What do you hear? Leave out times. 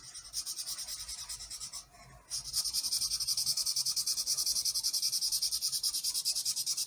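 Felt-tip marker scribbling rapidly back and forth on paper to colour in an area. The strokes are loud for most of the first two thirds.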